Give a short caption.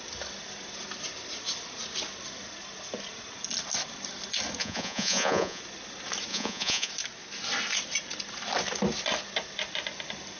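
A metal ruler's edge scraping and picking at the cellophane shrink-wrap of a plastic DVD case, trying to slit it open. It comes as irregular clicks, scratches and crinkles.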